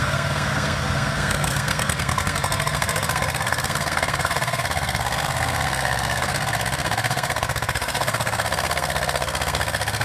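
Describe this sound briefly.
Two small Ursus diesel tractors running hard under load as they pull against each other in a tug-of-war, making a steady engine din.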